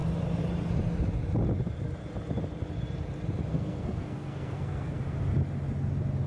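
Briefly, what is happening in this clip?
Several cars' engines idling together.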